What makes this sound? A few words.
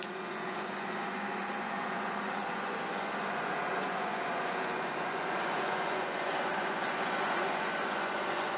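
tractor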